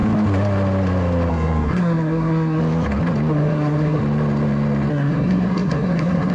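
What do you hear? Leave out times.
Legend car's four-cylinder Yamaha motorcycle engine, heard loud from inside the cockpit, running at low steady revs as the car rolls slowly.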